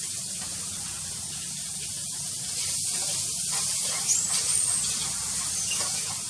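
Steady high hiss over a low rumble. A short high chirp rises and falls a little past halfway, and a sharp click comes near the end.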